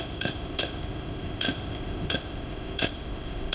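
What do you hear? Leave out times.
Menu navigation clicks, one per step of the cursor.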